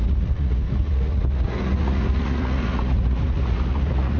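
Cabin noise of a 2017 Audi A3 on a stage 2 tune, driving along: a steady, loud low rumble of engine and road, with a faint engine note climbing slightly about two seconds in.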